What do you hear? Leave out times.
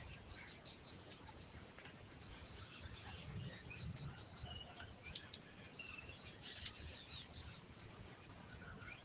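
Insects droning steadily at a high pitch.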